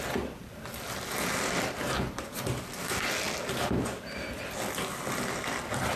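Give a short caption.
Fingers squishing and mixing black slime with styrofoam beads in a plastic tub: faint, irregular sticky clicks and crackles.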